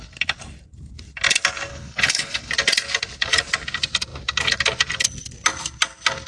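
Hand ratchet with a hex-bit socket clicking in short, irregular runs as it is swung back and forth, loosening the hex bolts of a motorcycle engine guard plate.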